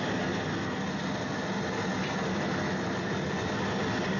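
Outdoor propane cooker burner running at full flame under a large aluminium stock pot of boiling water: a steady, loud rushing noise.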